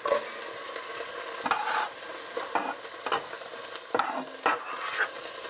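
Sliced onion sizzling in hot oil in an enamelled cast-iron pot, with about seven short, sharp knocks as the pieces are dropped in by hand.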